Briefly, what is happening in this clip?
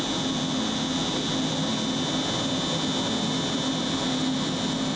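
MultiCam 5000-series CNC router running as its spindle head moves across a plywood sheet: a steady high whine over a lower drone that does not change.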